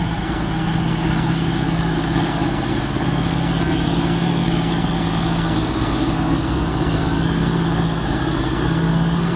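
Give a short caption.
Diesel tractor engines running hard, hitched to pull a loaded trolley out of mud, with a steady heavy engine note.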